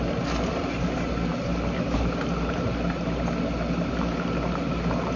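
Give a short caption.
Coffee maker heating water, a steady hiss with a low hum underneath.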